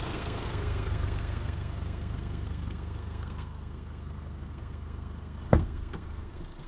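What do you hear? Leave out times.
A small truck's engine running at low revs close by as it pulls up and idles.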